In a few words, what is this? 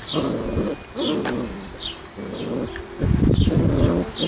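puppies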